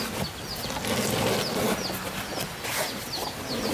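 Rubber tyre and inner tube being worked apart by hand, with irregular scuffing and rubbing noises, the loudest about a second in. Small birds chirp throughout, with farmyard chickens in the background.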